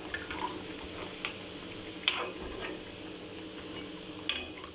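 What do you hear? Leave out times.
Metal slotted ladle clinking against a kadai as fried chana dal vadas are scooped out of hot oil, over a steady sizzle of deep-frying.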